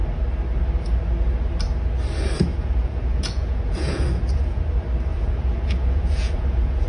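Knife blade drawn through leather along a steel ruler: a series of short scratchy cutting strokes, the longest about two and a half and four seconds in, over a steady low hum.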